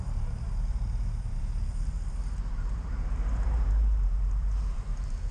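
Low, steady rumble of wind buffeting the camera microphone while moving along the road, swelling briefly about three and a half seconds in.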